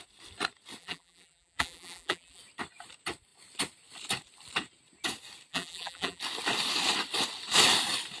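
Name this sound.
hoe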